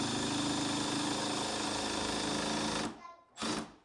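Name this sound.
cordless driver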